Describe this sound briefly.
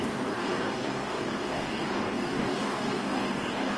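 Steady low rumble of truck engines idling, with faint voices in the background.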